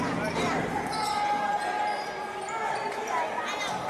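Basketball being dribbled on a hardwood court during live play, with sneakers squeaking, players calling out and spectators' voices echoing in the hall. A cluster of high squeaks comes near the end.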